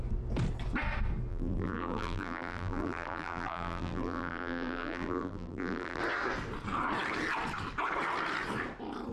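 Two Bichon Frise dogs play-fighting, growling at each other in several long rough bursts that start about one and a half seconds in and die down near the end.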